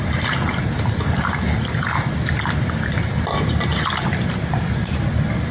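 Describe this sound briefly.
Wet squelching of a hand mixing walleye fillets in ranch dressing in a bowl: a run of small, irregular squishes and slaps.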